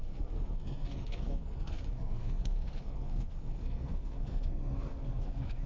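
Double-decker bus running at road speed, heard from inside on the upper deck: a steady low engine and road rumble with light interior rattles and clicks.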